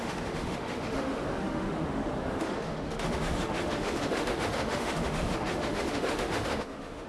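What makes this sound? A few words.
curling stone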